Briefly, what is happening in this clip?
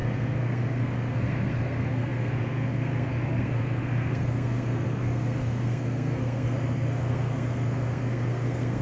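Steady low mechanical hum with an even hiss over it, unchanging throughout, like a fan or running appliance.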